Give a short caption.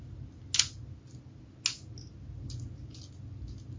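Plastic LEGO Technic parts clicking as a hand crank turns the small mechanism.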